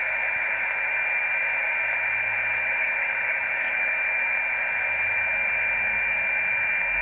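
Amateur HF transceiver receiving on 18.127 MHz in the 17-metre band: steady band-noise hiss from the receiver's speaker, with a steady high whistle running through it. This is an open receiver with no station coming through, in the gap after the operator hands over.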